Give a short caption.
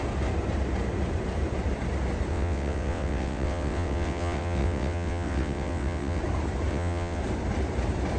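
A pair of Class 37 diesel locomotives approaching slowly, their English Electric V12 engines giving a steady low rumble.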